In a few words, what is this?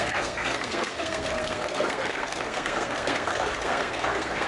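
applause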